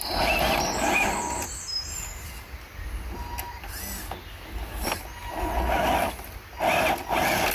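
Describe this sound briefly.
Radio-controlled scale crawler's electric motor and gears whirring in short stop-start bursts as the throttle is worked.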